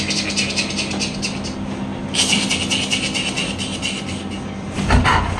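A German Shepherd panting rapidly, with a short break about one and a half seconds in. A brief louder sound comes near the end.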